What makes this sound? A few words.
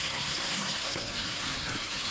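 water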